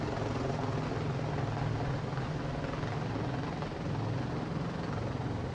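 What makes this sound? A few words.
engine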